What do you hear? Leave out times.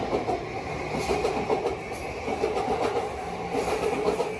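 E235-series Yamanote Line electric train running past on the adjacent track, its wheels clattering over the rails.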